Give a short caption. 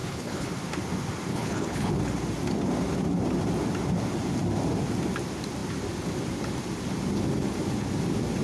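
Thunderstorm.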